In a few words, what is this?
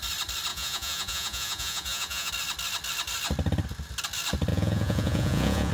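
ATV engine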